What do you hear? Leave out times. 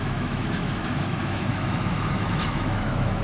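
Spaghetti sizzling in a frying pan as it is tossed with kitchen tongs, with occasional sharp clicks of the tongs against the pan over a steady low hum.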